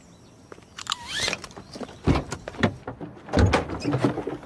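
The back of a truck's cargo area is opened: latch clicks and a short squeak, then two heavy thumps about two and three seconds in, the second the loudest.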